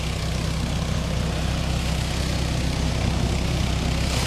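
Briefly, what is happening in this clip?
Mini combine harvester's engine running steadily.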